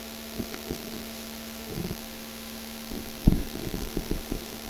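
Steady electrical mains hum with a few soft low thumps scattered through, the loudest about three and a half seconds in.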